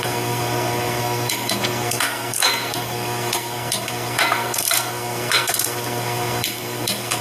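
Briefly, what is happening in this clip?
Ratcheting torque wrench tightening flywheel bolts to 50 ft-lb: irregular sharp metallic clicks and clinks as the ratchet is worked, some bunched in quick runs, over a steady low hum.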